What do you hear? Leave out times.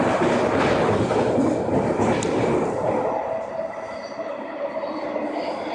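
SkyTrain car running at speed, heard from inside the car: steady rumble and wheel noise on the rails.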